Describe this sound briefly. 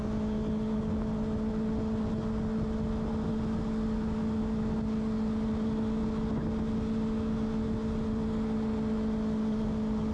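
Kawasaki Ninja ZX-25R's 250 cc inline-four running through a Yoshimura R11 exhaust, first holding a steady note at cruise.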